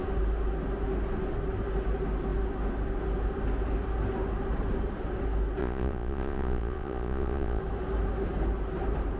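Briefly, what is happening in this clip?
Metro train heard from inside a moving carriage: a loud, steady running roar with a held whine.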